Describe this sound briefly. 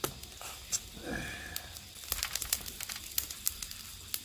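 Gizzard shad crackling and sizzling on a wire grill over charcoal, with close-up chewing and crunching of the grilled fish eaten bones and all: many sharp, irregular clicks over a faint hiss.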